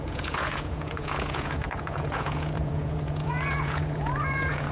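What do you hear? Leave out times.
Riverbank evening ambience.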